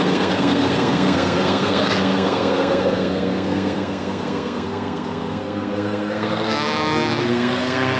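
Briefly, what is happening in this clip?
Several mini pickup truck race engines revving up and down together as the pack laps the track, their overlapping pitches rising and falling.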